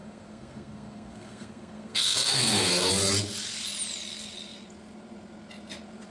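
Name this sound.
power tool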